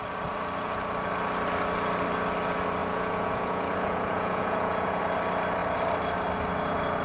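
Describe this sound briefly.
A steady motor hum with several steady tones under a rushing noise.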